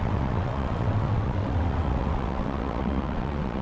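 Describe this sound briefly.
City street traffic.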